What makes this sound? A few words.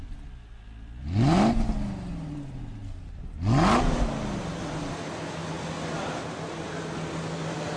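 car engine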